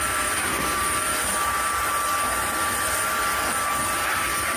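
Washing wet-and-dry vacuum cleaner running steadily with a high whine, sucking up a spilled mix of water and cat food from the floor.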